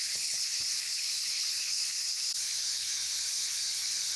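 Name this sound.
pressure cooker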